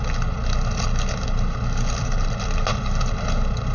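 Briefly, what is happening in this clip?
Clear plastic bag holding a plastic model kit's clear-parts sprue, crinkling and rustling as hands handle it.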